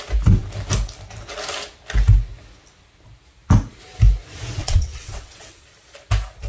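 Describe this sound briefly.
DianSheng Galaxy 13x13 magnetic Rubik's cube being turned by hand, its plastic layers clicking irregularly as the last moves of the solve go in. Several louder thumps come as the cube is knocked and handled against the mat.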